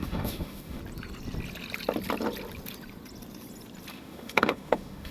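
Water splashing and dripping around a small canoe as hands work in the lake water by its side, with scattered small clicks and two sharp knocks in quick succession near the end.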